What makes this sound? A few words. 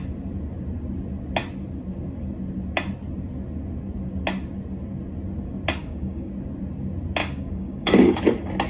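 metronome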